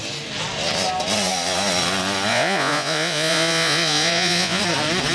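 Vintage twin-shock motocross bike's single-cylinder engine being ridden hard on a dirt track, its note rising and falling with the throttle and a sharp rev about halfway through. It grows louder as the bike approaches.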